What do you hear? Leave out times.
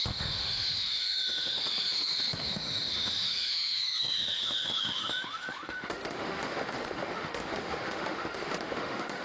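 Aerial fireworks going off: many short rising whistles over a shrill high whistle that slowly drops in pitch, with a couple of deep booms.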